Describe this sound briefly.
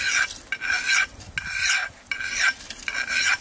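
Flat metal file drawn in repeated strokes along an axe blade's edge, sharpening it: rasping strokes with a metallic ring.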